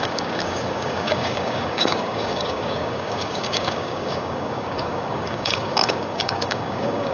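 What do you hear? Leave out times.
English cream golden retriever puppy chewing on a pine cone: scattered sharp cracks and crunches as the cone's woody scales break under its teeth.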